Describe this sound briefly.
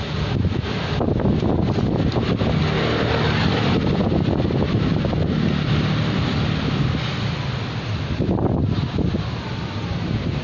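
Wind rumbling on the microphone: a steady, fluctuating noise heaviest in the low range, with a few brief dips.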